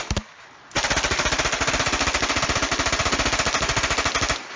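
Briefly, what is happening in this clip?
Submachine gun fired on full auto: a short burst.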